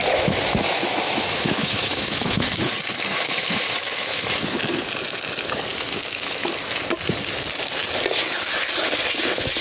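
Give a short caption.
Chopped capsicum, onion and grated carrot sizzling in hot oil in a metal pan, with short knocks and scrapes of a wooden spatula stirring against the pan. The sizzle gets louder and softer in a few stretches.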